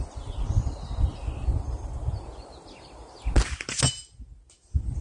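A single shot from a Remington 597 semi-automatic .22 LR rifle about three seconds in, followed about half a second later by a second, quieter sharp crack.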